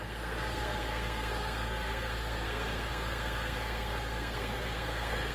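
Kubota M6040 narrow tractor's diesel engine running steadily while the tractor drives along.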